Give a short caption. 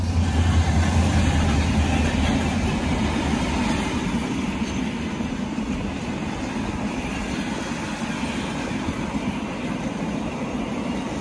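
Train passing close by.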